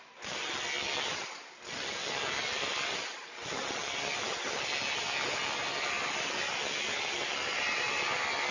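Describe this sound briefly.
Corded electric chipping hammer with a chisel bit hammering up ceramic floor tile and the thinset beneath it. It runs loud and continuously.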